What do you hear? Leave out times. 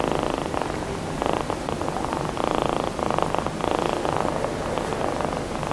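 Young kitten purring steadily, the purr rising and falling in an even rhythm with its breathing, as a soft toothbrush strokes its chest.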